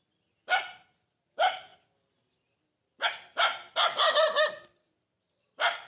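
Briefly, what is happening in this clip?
A dog barking off-camera.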